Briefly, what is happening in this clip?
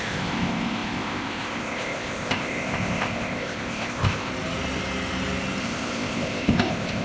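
Side-loading garbage truck running steadily while its automated arm grips, lifts and empties wheelie bins.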